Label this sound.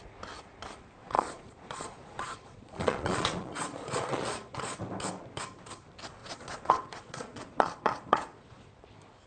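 handling noise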